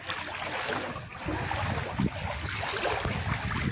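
Wading through shallow floodwater: water sloshing and swishing around the legs with each step, with a sharp knock about three seconds in.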